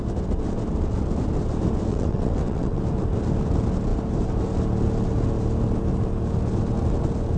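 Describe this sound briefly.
Ducati Monster 620's air-cooled L-twin engine running at a steady cruise, its pitch drifting only slightly up and down.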